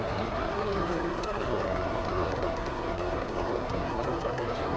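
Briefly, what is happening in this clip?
Ford TW-20's turbocharged six-cylinder diesel engine running steadily while the tractor pulls a soil finisher through corn stubble, heard from inside the cab.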